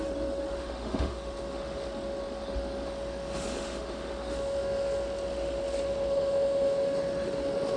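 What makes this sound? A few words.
appliance motor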